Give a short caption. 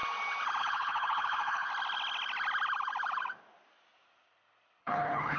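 Emergency vehicle sirens.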